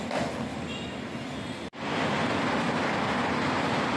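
Steady city street noise with traffic in the background. About a third of a second in there is one brief sharp knock. Just before halfway the sound drops out for an instant and comes back a little louder.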